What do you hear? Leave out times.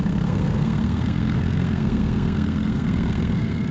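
Briggs & Stratton LO206 four-stroke single-cylinder kart engines running at low, fairly even revs, the onboard kart's engine loudest. The pitch shifts only slightly.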